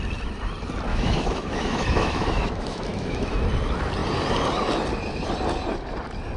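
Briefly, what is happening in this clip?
Traxxas E-Revo 2.0 RC truck running hard on loose sand: its electric motor and drivetrain whine up and down in pitch as it accelerates and slows, with louder rushing bursts of tyres spraying sand a few times.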